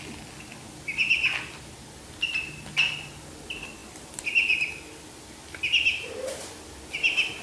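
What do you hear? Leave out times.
Ducklings peeping.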